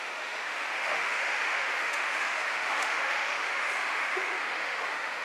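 Audience applauding: a dense, steady clapping that swells in about a second in and eases off near the end. A single click comes just before it.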